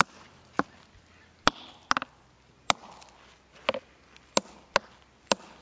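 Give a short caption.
A hand hammer striking a row of forged steel wedges set into a stone block, driving them in to split the stone.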